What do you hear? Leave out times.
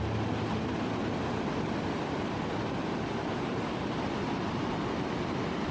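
Rushing mountain creek.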